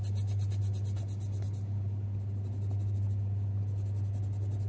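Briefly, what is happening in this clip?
Faber-Castell Polychromos colour pencil scratching across hot-press watercolour paper in short, repeated fur strokes, with a few brief pauses. A steady low hum runs underneath.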